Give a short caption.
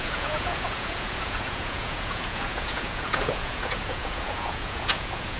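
Chickens clucking faintly over outdoor background noise.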